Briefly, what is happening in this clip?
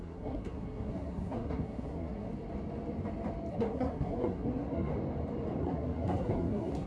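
JR Kobe Line train running, heard from inside the passenger car: a steady rumble with irregular clicks from the wheels on the track.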